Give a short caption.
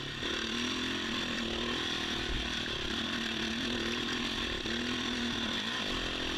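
Yamaha dirt bike engine running as the bike is ridden along a dirt trail, its pitch rising and falling again and again with the throttle and gear changes.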